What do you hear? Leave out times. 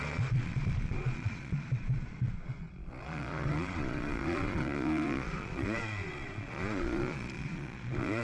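Motocross dirt bike engine at speed, its revs climbing and falling again and again as the throttle is worked around the track, with a few brief lulls off the throttle. Wind rushes over the microphone throughout.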